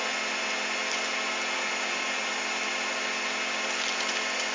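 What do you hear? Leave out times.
Steady background hiss and hum, with a few faint rustles and taps of plastic stencil film being peeled from its backing and pressed onto a book's page edges.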